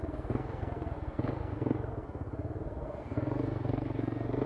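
A motorcycle engine running steadily at low revs with a fast pulsing beat, picking up a little about three seconds in.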